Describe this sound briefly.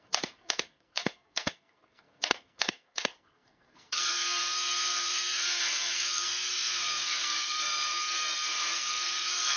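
A pneumatic brad nailer firing about ten quick shots into pine boards.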